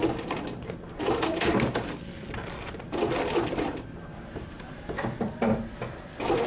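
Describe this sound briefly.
Bernina sewing machine zigzag-stitching to couch yarn onto a quilt, running in about five short spurts with pauses between.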